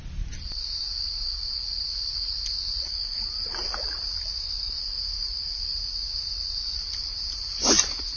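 Insects trilling steadily on one high note, over a low rumble. There is a short knock about three and a half seconds in and a louder one near the end.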